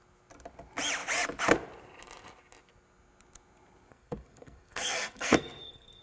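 Cordless drill/driver driving 1-inch screws through metal leg mounting plates into a cabinet's base. It runs in two short runs, about a second in and about five seconds in, each made of a few quick pulses.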